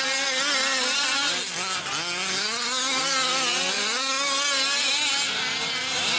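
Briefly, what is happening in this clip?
Several 1/5-scale RC off-road trucks' small two-stroke petrol engines racing, their overlapping engine notes rising and falling in pitch as each accelerates and lets off.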